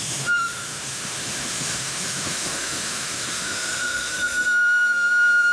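A 760 mm narrow-gauge steam locomotive pulling away with steam hissing from its open cylinder drain cocks. Its steam whistle gives a short toot under half a second in, then a long steady blast from about three and a half seconds in that grows louder and cuts off sharply near the end.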